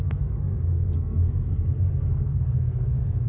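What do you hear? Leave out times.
Low, steady road rumble of a car's tyres and engine, heard from inside the cabin while driving.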